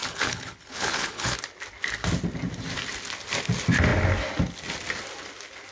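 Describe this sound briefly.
Clear plastic bag crinkling and rustling as a boxed router is lifted out and handled in its wrapping.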